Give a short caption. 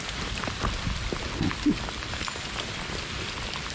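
Rain falling as a steady, even hiss, with irregular sharp taps scattered throughout.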